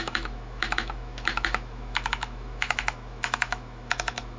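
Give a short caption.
Custom Corgi65 mechanical keyboard with lubed Tecsee Blue Velvet linear switches, an aluminium plate, case foam and PBT keycaps, typed on quickly and steadily.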